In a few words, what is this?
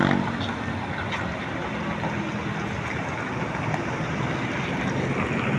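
truck engine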